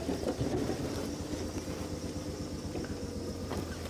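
Open safari vehicle's engine running steadily as it drives slowly along a sandy dirt track, with a few knocks and rattles from the body in the first second.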